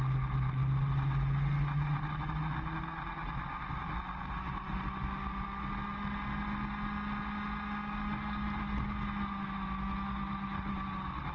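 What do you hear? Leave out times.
Onboard sound of a Comer cadet kart's two-stroke engine at race speed.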